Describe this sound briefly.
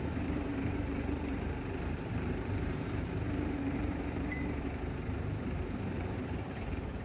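Sonalika tractor's diesel engine running steadily, a constant mechanical drone, as the tractor works a mounted hydraulic earth auger rig.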